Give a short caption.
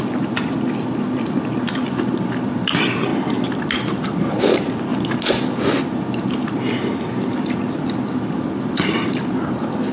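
Close-miked chewing and lip smacking while eating a seafood boil.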